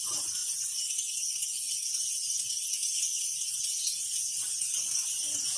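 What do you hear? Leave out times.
Steady high-pitched buzzing of a forest insect chorus, with faint scattered clicks and rustles beneath it.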